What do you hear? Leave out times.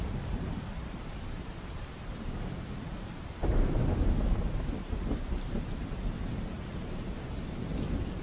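Steady rain with rolling thunder.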